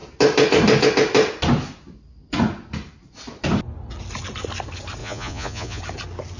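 A run of loud knocks and clatter, then, from about three and a half seconds in, the steady hiss of a garden hose spray nozzle jetting water.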